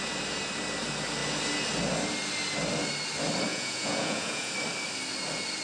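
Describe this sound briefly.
Jet engine of a jet-powered Kenworth show truck running steadily at low power, with a high turbine whine over a rushing roar. The whine wavers slightly in pitch a few times.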